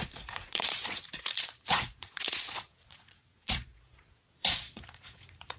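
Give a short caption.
Thick slime being squeezed, pressed and stretched by hand. It gives irregular clusters of sharp, sticky crackles and pops, with short pauses between handfuls.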